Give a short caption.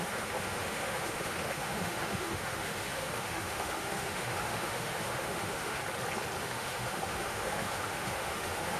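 Shallow stream running and trickling over rocks, a steady sound of flowing water.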